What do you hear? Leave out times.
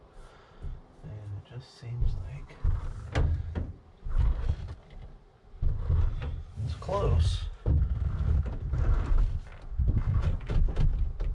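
Knocks and thumps of a person climbing about inside the rear of a VW Vanagon and handling the panels by its sliding door, over a low rumble that comes and goes.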